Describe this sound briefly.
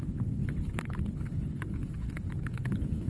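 Wind rumbling on the microphone of a moving mountain bike, with scattered clicks and rattles from the bike over rough trail.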